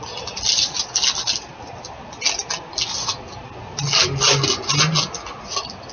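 Foil wrapper of an Upper Deck hockey card pack crinkling and tearing as it is pulled open by hand, in a few short, faint bursts.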